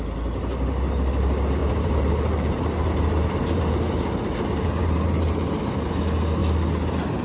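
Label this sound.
combine harvester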